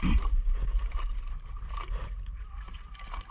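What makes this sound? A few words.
water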